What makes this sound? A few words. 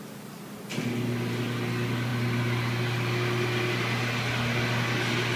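TV lift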